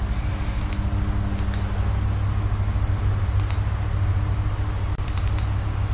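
Steady low hum and hiss of background noise, with a few sharp clicks of a computer mouse scattered through it, several in quick succession near the end.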